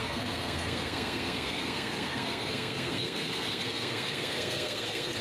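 Steady rumbling, clattering din of a giant Ferris wheel turning, heard from inside one of its gondolas, blended with the general noise of the fairground.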